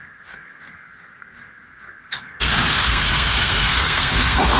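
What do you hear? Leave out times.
A hand-held pad rubbing quickly back and forth over a stained wooden cabinet panel.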